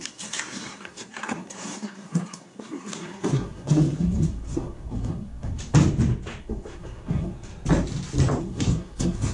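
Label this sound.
rotary hammer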